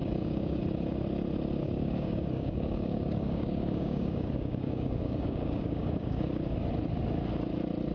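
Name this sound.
motorcycle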